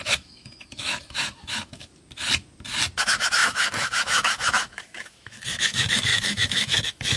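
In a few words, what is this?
hand sanding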